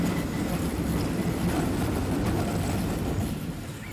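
Wicked Twister suspended steel coaster train racing along its track, heard on board as a loud steady rumble and rush of wind that eases off near the end.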